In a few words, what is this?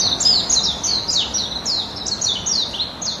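bird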